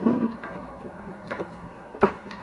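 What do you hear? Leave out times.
Irregular clicks and knocks of hard plastic parts being handled and fitted together: the white clamp and ball-joint mount of a gooseneck phone and tablet holder.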